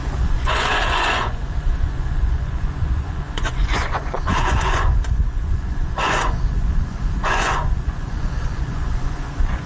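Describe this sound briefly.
Arc welder laying short tack welds on the sheet-metal bed of a pickup truck.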